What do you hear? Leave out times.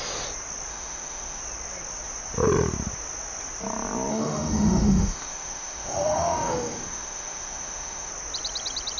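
Animal roars and growls.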